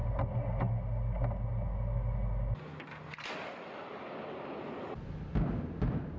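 Naval deck guns firing at sea. First a steady low rumble with faint regular reports, then a noisy rush with a single sharp crack about two and a half seconds in. In the last second and a half, a small warship's deck gun fires loud sharp shots, about two a second.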